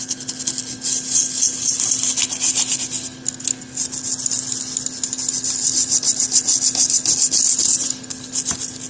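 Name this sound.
scrubbing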